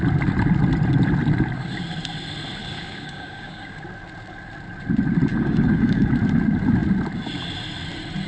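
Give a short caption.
Scuba diver breathing through a regulator underwater: a hiss on each inhale.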